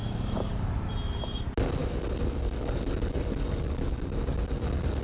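Motorcycle engine idling, then, after a sudden cut about one and a half seconds in, the bike running at highway speed: engine drone under heavy wind rush on a helmet-mounted camera.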